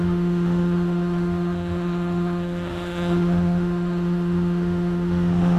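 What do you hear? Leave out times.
Parkzone Radian's Firepower 10 brushless electric motor and propeller running at steady cruise throttle, heard from the plane's onboard camera: a constant, unchanging buzzing drone. A few brief rushes of air noise come and go over it.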